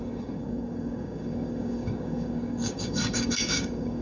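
Kitchen knife cutting limes in half on a ceramic plate, the blade clicking against the plate a few times about two and a half seconds in and once more near the end. A faint steady hum sits underneath.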